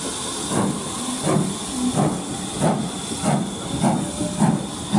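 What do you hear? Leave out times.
BR Standard Class 4MT 2-6-0 steam locomotive starting a train.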